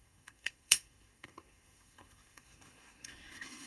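Small hard clicks from a plastic brush pen being handled, a handful of them with one sharper click about a second in, then a soft rustle of canvas and pens near the end.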